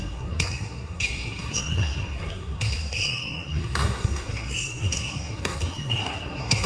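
Badminton play on an indoor wooden court: sharp racket strikes on the shuttlecock every second or so, short high squeaks of sports shoes on the floor, and a steady low rumble underneath.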